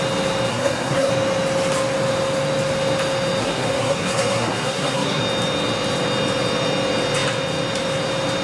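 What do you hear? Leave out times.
Olive mill cleaning line running: the conveyor and washer machinery give a loud, steady mechanical noise with a constant whine. A few faint clicks sound over it.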